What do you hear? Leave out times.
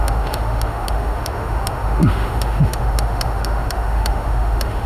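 Fishing reel ticking in a long run of even clicks that speeds up and slows down while a hooked fish is played.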